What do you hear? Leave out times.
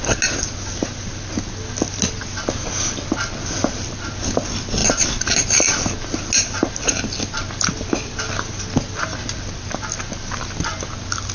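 Someone chewing and biting a homemade pop-tart-style pastry, with a fork and serrated knife clicking and scraping against a ceramic plate now and then.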